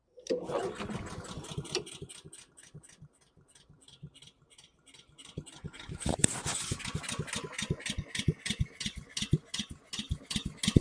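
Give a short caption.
Honda GCV160 lawn mower engine being pull-started: two short cranking bursts that sputter.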